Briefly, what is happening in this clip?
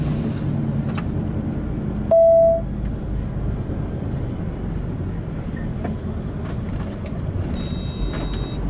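Truck engine and road noise heard from inside the cab, a steady low hum.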